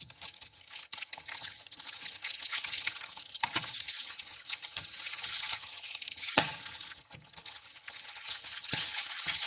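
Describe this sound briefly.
Clear plastic shrink-wrap crinkling and tearing as it is peeled off a Blu-ray case by hand, with a few sharp snaps among the rustle.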